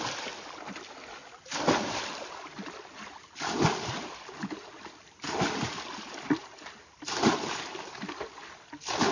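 Water being bailed out of a fish pond with buckets: a splash and slosh about every two seconds, six in all.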